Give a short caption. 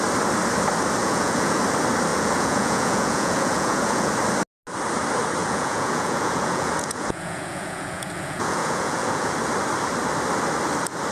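Rushing white water of a fast mountain stream, a steady roar.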